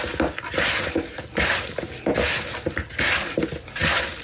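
Gloved hands rubbing seasoning into raw chicken wings in a plastic bowl: irregular squishing and rubbing with many small knocks and taps against the bowl.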